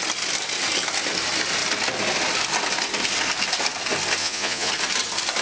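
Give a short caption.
Refuse truck's rear compactor crushing a washing machine: continuous crackling and creaking of metal and plastic giving way.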